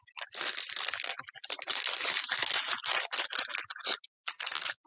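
Crinkly packaging rustling and crackling in quick, irregular bits as packaged craft items are handled.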